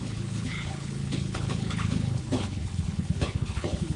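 Metal spatula scraping and clicking against a steel wok as pad thai noodles are stir-fried over a charcoal stove, the food sizzling. A low, rapid throbbing comes in about two and a half seconds in.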